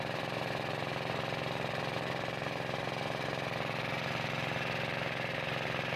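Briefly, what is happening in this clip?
Tubewell pump engine running steadily, together with water gushing out of the outlet pipe and splashing down.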